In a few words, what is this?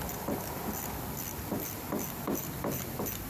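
ratchet wrench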